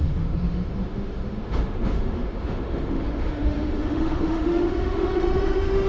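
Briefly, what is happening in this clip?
Metro train pulling away and picking up speed, its motor whine rising steadily in pitch over a low rumble.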